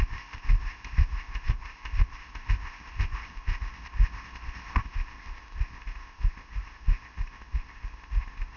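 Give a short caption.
Action camera strapped to a moving dog, jostled with every step: rapid, uneven low thumps and rattles of the camera and its mount, with sharp clicks and wind on the microphone.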